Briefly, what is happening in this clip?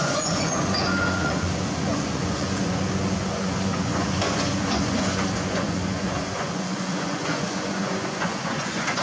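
Hydraulic excavator with a demolition grapple tearing down a building: its diesel engine running under continuous crunching and clattering of metal and debris, with many sharp knocks.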